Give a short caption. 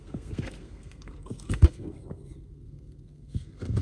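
Scattered sharp metal knocks and scrapes from work in a steel truck bed.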